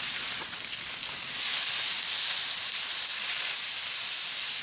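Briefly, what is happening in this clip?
Slices of pork sizzling and frying on a hot griddle pan over a gas canister stove, with scattered clicks of tongs against the pan.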